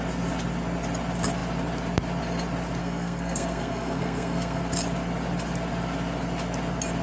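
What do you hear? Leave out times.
Metal fork clicking and clinking against a glass bowl while mixing moist noodles with seasoning powder and sauce.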